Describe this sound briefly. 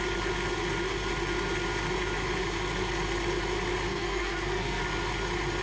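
A few light clicks.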